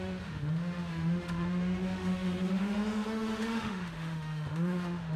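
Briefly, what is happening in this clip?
Rally car engine pulling hard on a stage, its note climbing through the gears.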